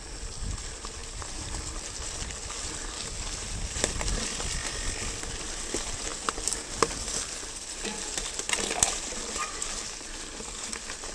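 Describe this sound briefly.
Mountain bike rolling along a trail littered with dry leaves and twigs: a steady crackle from the tyres.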